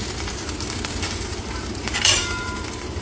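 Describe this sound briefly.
Quesadilla frying in an oiled pan with a low, steady sizzle.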